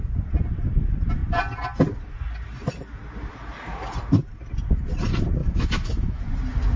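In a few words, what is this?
machinery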